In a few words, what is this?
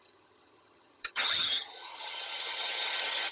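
angle grinder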